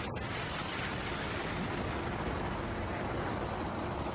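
Jet airliner's engines at takeoff thrust as the plane lifts off and climbs: a steady, broad rushing noise.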